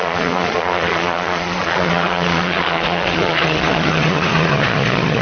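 Hawker Hurricane Mk IIc's Rolls-Royce Merlin V12 engine and propeller droning steadily in a display pass, growing louder about one and a half seconds in.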